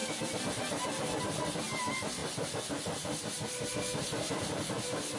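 A security fog machine blasts a jet of fog through a blow torch flame, and the fog catches fire in a loud, steady, fluttering rush of flame like a jet engine firing up, showing that the fog is flammable. The noise cuts off suddenly near the end.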